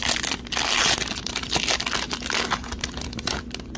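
Plastic trading-card pack wrapping being torn open and crumpled by hand: a dense run of crinkling and crackling that is loudest about a second in and dies away near the end.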